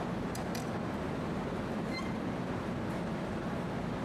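Steady low background rumble, like room ventilation, with a few light metallic clicks in the first second and a brief ringing clink about two seconds in, as a small screw is worked into a motor bracket with a screwdriver.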